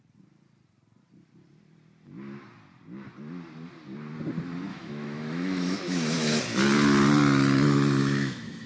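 Motorcycle engine revving, its pitch rising and falling with the throttle, coming in about two seconds in and growing louder as the bike approaches, loudest near the end as it passes close, then dropping away.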